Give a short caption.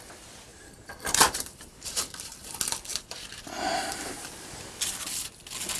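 Handling noise from fitting a plywood feeder against a wooden 2x4: scattered knocks of wood on wood and light clicks and rattles of metal brackets and tools.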